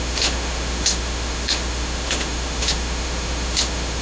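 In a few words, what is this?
clicks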